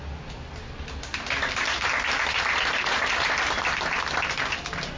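Crowd applauding: clapping starts about a second in, grows, then dies away near the end.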